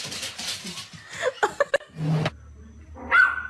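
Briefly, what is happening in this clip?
Dogs making short barks and yips amid the rustling and knocking of their movement.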